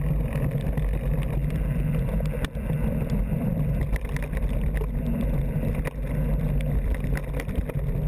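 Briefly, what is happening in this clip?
Wind rushing over the microphone of an action camera on a mountain bike's front fork, with rumble from the front wheel rolling over a dirt trail.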